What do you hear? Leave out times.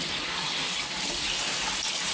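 Kitchen tap running steadily into a stainless steel bowl of spinach leaves as they are rinsed by hand.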